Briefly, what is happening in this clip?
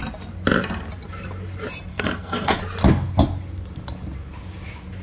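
Parts of a Turkish mosaic glass lamp clinking and knocking together as it is put together.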